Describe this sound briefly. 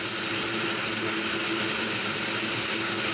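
Hot air rework station blowing a steady hiss of air with its airflow turned up, heating a BGA chip to reflow its solder balls.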